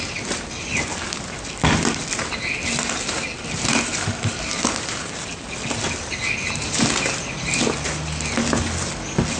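A hand squeezing and kneading slime mixed with white foam, giving irregular soft squishing and crackling, with one sharper pop about one and a half seconds in.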